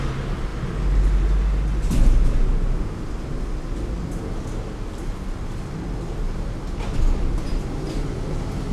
Soundscapes > Urban
OM-08 vs EM272 outdoor - EM272 version
Outdoor mic comparison : Rycote OM-08 vs Clippy EM272 – EM272 version. For my friend Nico and all of you who might be interested, here is a microphone comparison between Rycote OM-08 and Micbooster Clippy EM272. This is the EM272 version, recorded from my balcony. One can hear a generic suburban atmosphere, with some cars passing by in the street, some people talking (kid and adults), and noises from the surroundings. Mics were placed about 36cm apart. Recorded with zoom H5Studio.
outdoor, balcony, EM272, street, Clippy, comparison